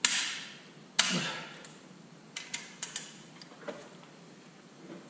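Long torque wrench and socket working the cylinder head bolts of a Detroit Diesel 3-53T: two loud, sharp metal clacks about a second apart, then a few lighter ticks and clinks.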